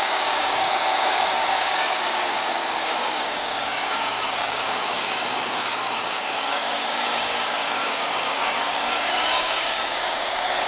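Jobsite table saw ripping a 2x4 lengthwise in half, a steady cutting sound. A little before the end the cut finishes and the saw runs on freely.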